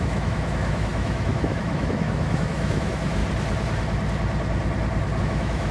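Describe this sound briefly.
Motorboat engine running at a steady speed while under way, with the rush of water alongside the hull.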